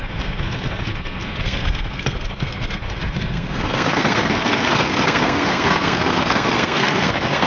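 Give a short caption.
Strong inflow wind of a violent wedge tornado rushing and buffeting over the microphone, a loud steady roar of noise.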